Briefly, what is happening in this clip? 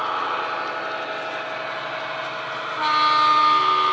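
Coastal DCC sound recording of a Class 70 diesel's GE PowerHaul V16 engine, played through the model locomotive's speaker: the engine runs steadily.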